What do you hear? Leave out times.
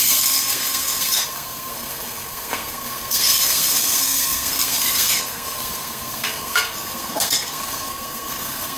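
Kitchen knife blade ground against a rotating sharpening wheel in repeated passes.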